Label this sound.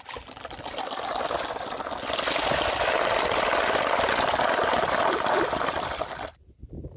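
water splashing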